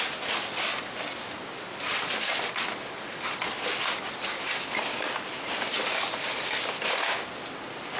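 Thin plastic shopping bag crinkling and rustling in irregular bursts as a Maltese puppy roots in it and tugs at it with her mouth, with the loudest crackle about seven seconds in.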